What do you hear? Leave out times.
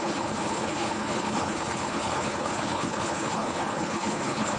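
RTG sheet-piling rig running with its vibratory head for driving steel sheet piles, giving a loud, even drone with a thin high whine above it.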